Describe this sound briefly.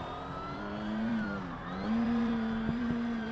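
Electric motor and propeller of an FMS PA-18 Super Cub RC plane flying overhead, a steady buzzing hum.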